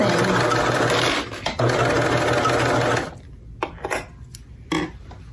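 Baby Lock cover stitch machine running steadily as it sews a reverse cover stitch seam on stretch fabric, stopping about three seconds in. A few soft clicks follow as the fabric is handled.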